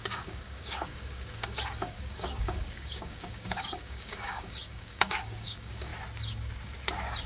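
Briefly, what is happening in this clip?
Chicken tocino pieces sizzling in a frying pan while being stirred and turned with metal tongs, which click and scrape against the pan many times throughout.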